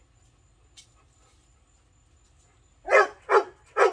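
A large dog barks three times in quick succession, about half a second apart, near the end.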